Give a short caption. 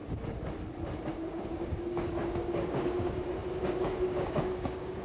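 Meitetsu red electric train passing close by, its wheels clicking over the rail joints in a steady clickety-clack.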